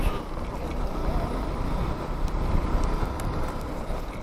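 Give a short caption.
Wind buffeting the microphone over steady road and engine noise while riding a motorcycle at speed.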